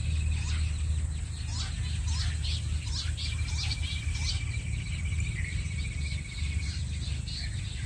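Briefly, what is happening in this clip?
Wild birds chirping in open scrub, with many short falling calls scattered throughout.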